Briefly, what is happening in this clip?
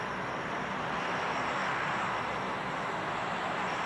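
A-10 Thunderbolt II jets taxiing, their two General Electric TF34 turbofan engines running with a steady high whine over a continuous rush of jet noise that swells a few times as aircraft pass.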